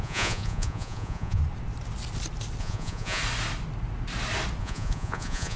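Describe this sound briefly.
Trading card packs and cards being handled: several short bursts of crinkling, rustling wrapper and card noise, with a couple of light clicks, over a faint steady low hum.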